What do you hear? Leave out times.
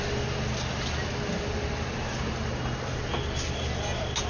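Busy street ambience: people talking and chattering over a steady low hum of engines and traffic.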